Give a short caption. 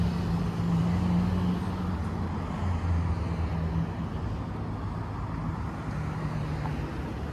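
Street traffic.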